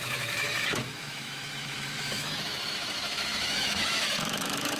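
Cordless impact driver running as it drives a screw down through the plywood deck sheet, a steady motor whir that grows louder toward the end as the screw bites. A single sharp click sounds about a second in.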